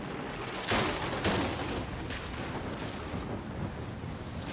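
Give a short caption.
Thunderstorm: steady heavy rain.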